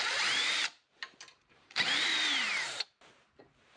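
Cordless drill spinning out the valve cover bolts on a small overhead-valve engine in two short runs, each with a whine that rises and then falls as the trigger is pulled and let go. Light metal clicks come between the runs and after.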